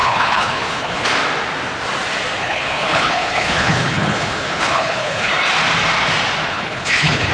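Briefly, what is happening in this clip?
Ice hockey game play in an arena: repeated dull thuds and sharp knocks from sticks, puck and the boards, with a few short shouted calls over the hall's steady din.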